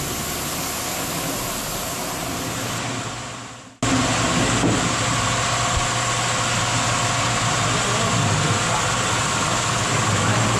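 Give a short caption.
Pressure washer running: a steady motor hum under the hiss of the water jet spraying a Sea-Doo Spark jet ski's hull.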